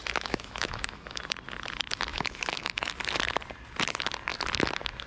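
Dense crackling and rustling close to the microphone, from a bag of peanuts being handled.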